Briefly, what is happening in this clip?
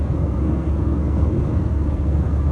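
Steady low rumble of a car driving at highway speed, heard from inside the cabin.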